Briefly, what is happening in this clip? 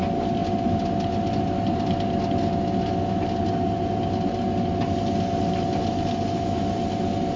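HGMU-30R diesel-electric locomotive running steadily with a humming, tonal engine drone, heard from the locomotive as it rolls slowly through a station.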